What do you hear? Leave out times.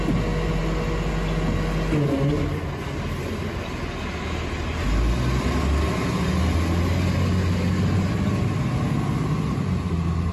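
Rear-loading garbage truck's diesel engine.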